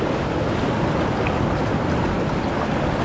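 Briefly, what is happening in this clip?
Steady rush of surf breaking and washing over the shallows, with wind buffeting the microphone.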